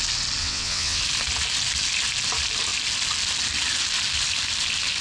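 Seasoned brown trout pieces sizzling steadily in oil in a small frying pan just taken off the camp stove's heat, with scattered small pops and crackles.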